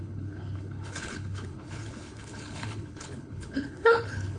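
Paper food wrapping crinkling and rustling as it is unwrapped by hand, over a steady low hum. About four seconds in there is one short, loud vocal sound.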